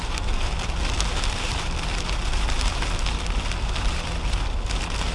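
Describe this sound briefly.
Rain falling on the windshield and roof of a 2010 Toyota Camry driving on a wet highway, with steady tyre noise and low road rumble, heard from inside the cabin.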